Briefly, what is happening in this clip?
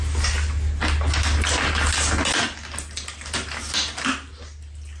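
Eating sounds: irregular smacking and clicking of chewing, with fingers peeling and handling sweet potatoes, over a steady low hum.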